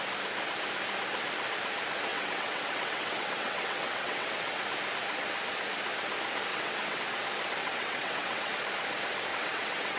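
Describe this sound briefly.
Steady cabin drone of a Beechcraft Bonanza's piston engine and propeller while taxiing, picked up through the cockpit intercom audio as an even hiss.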